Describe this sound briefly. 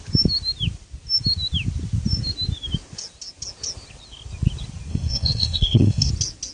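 Blyth's reed warbler singing.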